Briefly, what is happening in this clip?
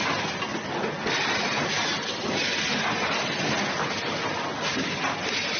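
Steady mechanical din of a box-packing workshop: machines running with a constant noise, the level dipping briefly now and then.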